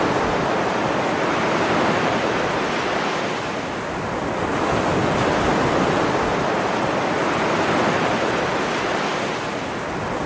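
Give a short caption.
Ocean surf.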